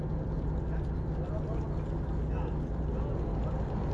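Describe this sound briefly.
Fishing boat's engine running steadily, a low drone with a few faint knocks over it.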